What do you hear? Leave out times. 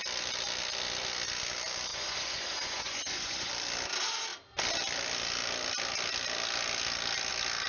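Cordless impact wrench hammering as it spins the nuts off the rear axle's U-bolts.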